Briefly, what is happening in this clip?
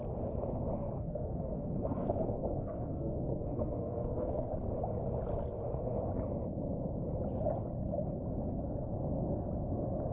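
Floodwater rushing and gurgling steadily as it pours into a street storm drain being cleared of leaves and debris, with small splashes from hands working in the water.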